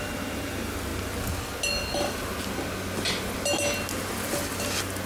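A few light metallic clinks, each ringing briefly with a high tone, the clearest about one and a half and three and a half seconds in, over a steady low hum.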